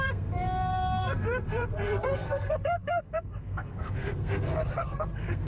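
Several people laughing in quick repeated bursts, with one held high yell about half a second in, over a steady low rumble of wind on the microphone.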